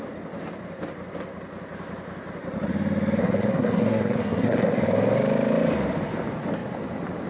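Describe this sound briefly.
2020 Honda Africa Twin's parallel-twin engine pulling steadily on a gravel trail.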